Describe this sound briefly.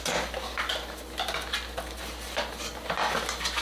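A small cardboard box being handled and opened.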